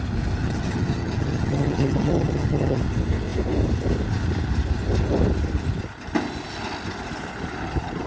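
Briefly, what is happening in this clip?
Kubota tractor's diesel engine running under load as it drives a small round baler picking up rice straw.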